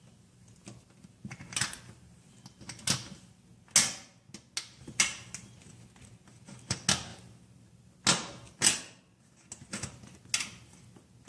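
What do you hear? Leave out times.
Irregular clicks and small metallic taps as a range cord's ring-terminal wires and their nuts are handled and fitted onto the studs of an electric range's terminal block.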